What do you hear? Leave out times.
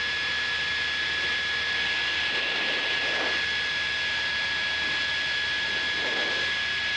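Cabin drone of a Cessna 172 Skyhawk in level flight: its propeller-driven piston engine running steadily, with a steady high whine over it and a few faint swells.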